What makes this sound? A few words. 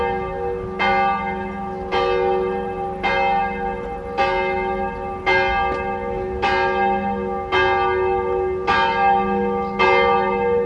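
church bell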